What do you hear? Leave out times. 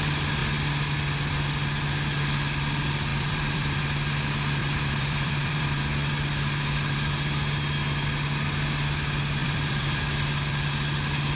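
Piper PA-18 Super Cub's piston engine and propeller droning steadily in flight, heard from inside the cockpit.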